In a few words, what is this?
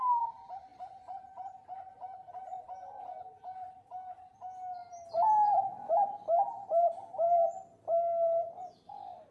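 zebra dove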